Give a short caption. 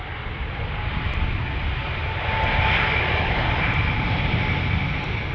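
Jet engines of a Delta Airbus A220, Pratt & Whitney geared turbofans, as the airliner rolls along the runway.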